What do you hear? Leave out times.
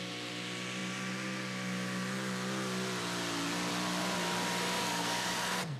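Supercharged engine of a super modified two-wheel-drive pulling truck running hard under load as it drags the sled, its pitch wavering slowly.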